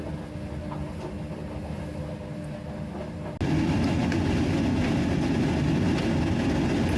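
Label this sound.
machine hum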